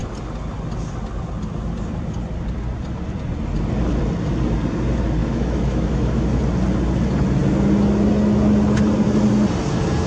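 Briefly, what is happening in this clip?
Heavy diesel engine running steadily.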